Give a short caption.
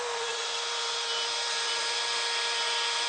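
Bobcat T66 compact track loader running under load with a steady whine of engine and hydraulics.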